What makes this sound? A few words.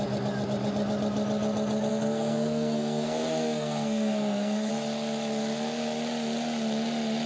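truck engine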